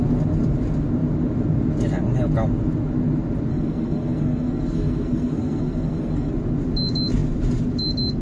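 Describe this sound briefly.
Steady low road and engine rumble inside a car's cabin, easing a little as the car slows.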